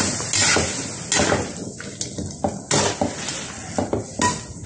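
Metal spatula scraping and knocking against a metal wok as meat in soy sauce is stirred, about six sharp strokes at uneven intervals, with the sauce sizzling underneath. The strokes grow quieter towards the end.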